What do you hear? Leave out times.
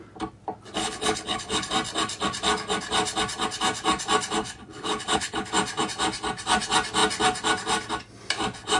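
Steel hand scraper pushed in short, rapid strokes across the top of a cast-iron lathe bed, rasping metal on metal.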